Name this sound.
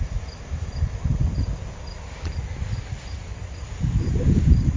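cricket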